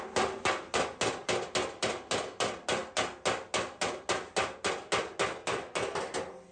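Hammer beating out car body sheet metal in quick, even blows, about four a second, each with a short metallic ring; the hammering stops shortly before the end.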